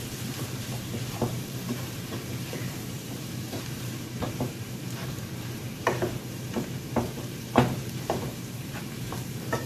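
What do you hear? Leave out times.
Corn kernels with onion and red bell pepper sizzling in a skillet while a wooden spoon stirs them, the spoon clicking and scraping against the pan at irregular moments. A steady low hum sits underneath.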